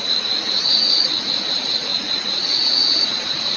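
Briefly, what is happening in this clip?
Crickets chirping in a continuous chorus: a steady, very high-pitched trill over a lower, rapidly pulsing chirp.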